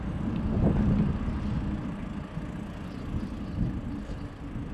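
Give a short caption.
City street traffic heard from a moving bicycle.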